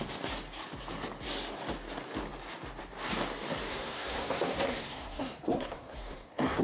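Styrofoam packaging insert sliding out of a cardboard box sleeve, foam rubbing and scraping against the cardboard. There is a long scrape in the middle and two sharp knocks near the end.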